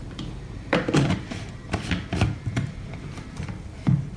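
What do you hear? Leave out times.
Scattered light plastic clicks and knocks as the blade lid is fitted and screwed onto a Kenwood personal blender's cup, in a few clusters with quiet between.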